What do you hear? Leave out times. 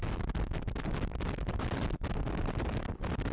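Twin Mercury Verado 350 hp outboards running at speed, a steady engine drone over the rushing wake.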